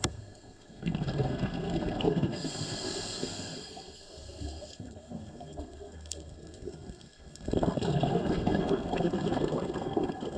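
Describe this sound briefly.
Scuba diver breathing through a regulator underwater.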